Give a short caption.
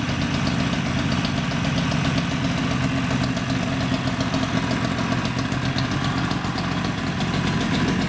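1976 Ski-Doo Olympique 340's two-stroke engine idling steadily, running again after a full rebuild of a seized engine with new piston rings, fuel pump and fuel lines.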